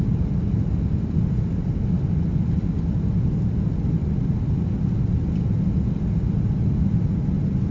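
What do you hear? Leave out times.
Steady low rushing drone of an airliner cabin at cruise altitude: the engines and the airflow over the fuselage heard from a passenger seat.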